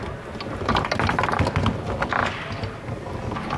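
Foosball play: a quick run of sharp clicks and clacks from the ball being struck and passed by the plastic men on the rods, starting about half a second in, then a single louder knock.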